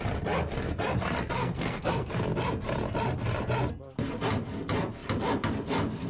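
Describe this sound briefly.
Hand saw cutting through a plywood sheet in quick back-and-forth strokes.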